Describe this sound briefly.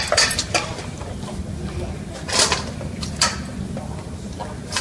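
Large dog eating from a stainless steel bowl on a raised stand: irregular crunches and sharp clinks of food and teeth against the metal, coming in clusters.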